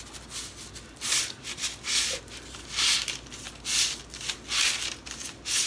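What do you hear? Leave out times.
A knife sawing through a sponge cake layer on parchment paper.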